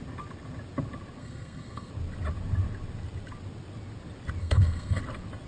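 Small waves lapping and slapping irregularly against the hull of a WaveWalk W500 kayak, with a light click about half a second in and a single sharp knock about four and a half seconds in.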